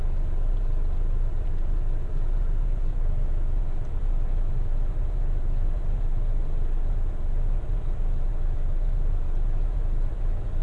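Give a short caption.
Diesel engine of an eight-wheeler twin-steer front-lift waste truck running steadily, heard from inside the cab.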